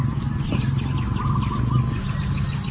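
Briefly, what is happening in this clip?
Steady high-pitched chorus of insects in grassland, with a low steady rumble underneath.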